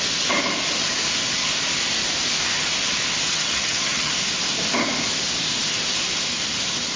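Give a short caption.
Chicken breast searing in hot olive oil in a frying pan.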